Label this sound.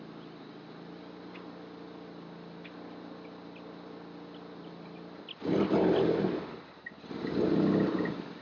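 motor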